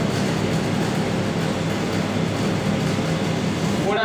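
Steady low hum with an even hiss, the constant background noise of the room or recording, with no distinct events.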